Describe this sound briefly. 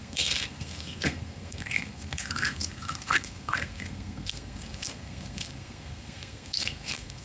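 A soft plastic squeeze bottle of glossy gold slime being squeezed and emptied.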